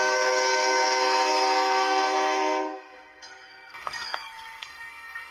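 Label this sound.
train horn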